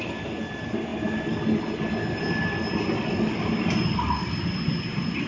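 Induction heating equipment and its cooling gear running: a steady noisy hum with faint, steady high-pitched whines, and a single sharp click about three and a half seconds in.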